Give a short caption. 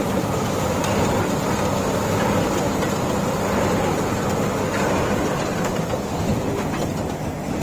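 A John Deere tractor engine running under load as it pulls a Krone Big Pack 1290 HDP XC large square baler, with the baler's steady mechanical clatter over the engine's drone.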